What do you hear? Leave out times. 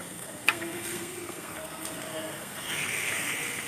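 Hot oil bubbling and sizzling steadily around lumps of coarsely ground chana dal paste deep-frying in a kadai.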